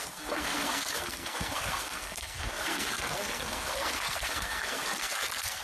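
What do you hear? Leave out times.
Shallow seawater sloshing and splashing around the legs of people wading through it, irregular and uneven.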